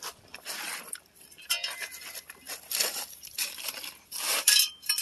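Loose beach pebbles and cobbles crunching and scraping in several short bursts.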